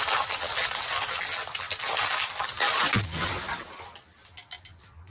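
Foil-lined snack bag crinkling loudly as it is pulled at, then ripping apart with a sharp burst about two and a half seconds in. Small crunchy snacks then scatter onto the table with light ticks.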